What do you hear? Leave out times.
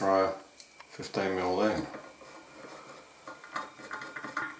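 Small screws and a screwdriver clicking and ticking against a circuit board and metal heatsink as screws are tried in tapped holes.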